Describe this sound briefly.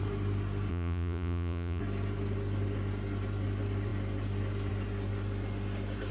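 Steady electrical hum of a running aquarium water pump, with a soft wash of circulating water underneath.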